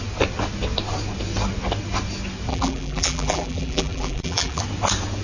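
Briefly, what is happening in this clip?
Close-miked chewing of a mouthful of raw vegetables and salad.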